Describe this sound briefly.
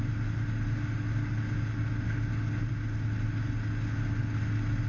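Motorcycle engine running at a steady cruising speed, heard close up from the bike itself, under steady wind and road noise.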